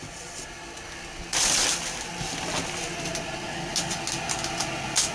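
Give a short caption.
Scattered knocks, clicks and rustles of someone walking and rummaging through stored objects.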